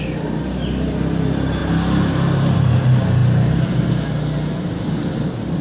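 A motor vehicle's engine running, a low hum that swells about midway and then eases off.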